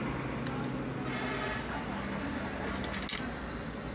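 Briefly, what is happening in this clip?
A few light clicks and clinks of small tools and wire being handled on a workbench.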